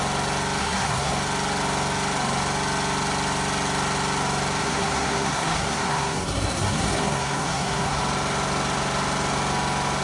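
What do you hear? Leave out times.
A sharp click.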